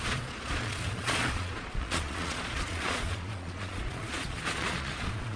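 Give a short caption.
Oxford 200 tent fabric of an umbrella-type winter fishing tent rustling and swishing as it is gathered and wrapped around the collapsed frame, a handful of separate swishes, over a low steady tone that shifts between a few pitches.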